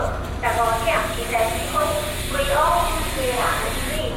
竹南火車站, Zhunan Township - in the station platform
in the station platform, Station information broadcast, The train passes by
Miaoli County, Taiwan, 9 March 2017